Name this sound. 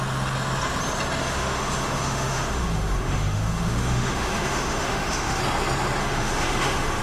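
construction machinery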